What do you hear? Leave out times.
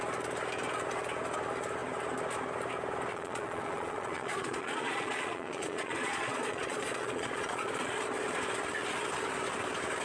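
Areca nut cracking machine driven by its 8 hp diesel engine, running steadily while whole dried areca nuts are fed into the hopper.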